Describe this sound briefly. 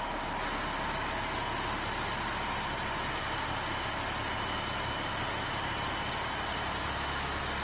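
Pierce aerial ladder fire truck's diesel engine idling steadily under a loud, even noise with a thin steady high tone.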